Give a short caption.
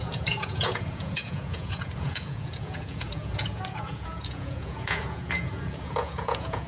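A metal spoon scrapes a sticky paste off a ceramic plate into a non-stick pan and stirs it in the hot pan, making many sharp clicks and scrapes over a steady low hum.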